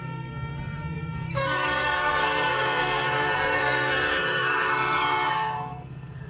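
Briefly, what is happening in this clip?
Metra commuter train horn sounding a brief blast.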